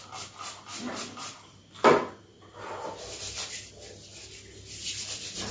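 Hands rubbing and fiddling with a small object in short repeated rasping strokes, with one louder knock about one and a half seconds in.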